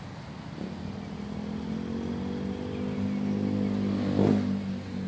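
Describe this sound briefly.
A motor vehicle's engine running.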